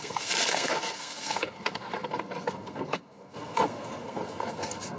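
Plastic packaging rustling and crinkling, with scattered clicks and knocks as pedestal-fan parts are unwrapped and handled; the crinkling is densest in the first second or so, and a sharp click comes about three seconds in.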